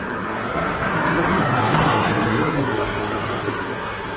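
A car driving past close by, its tyre and engine noise swelling to a peak about two seconds in and then fading. A steady low engine hum runs underneath.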